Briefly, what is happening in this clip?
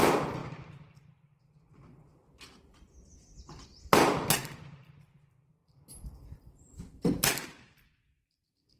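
Winchester Model 1903 semi-automatic rifle firing its .22 Winchester Automatic cartridges.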